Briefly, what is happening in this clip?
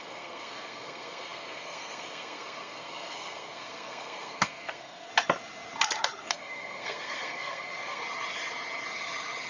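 Handheld hot air gun blowing steadily while shrinking heat-shrink tubing: an even airflow hiss with a faint steady whine.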